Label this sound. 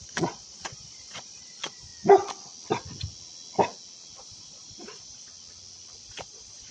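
dog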